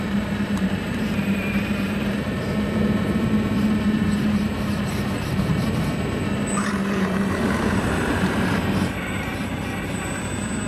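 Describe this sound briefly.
JD360 scale RC hydraulic excavator digging dirt: its hydraulic pump hums steadily.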